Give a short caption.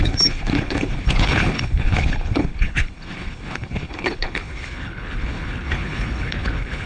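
Sailboat under way in strong wind: wind buffeting the microphone and water rushing past the hull.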